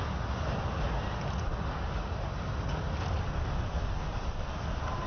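Long freight-type train rolling away, a steady low rumble with light high clicks scattered through it. Near the end a short, faint steady tone sounds.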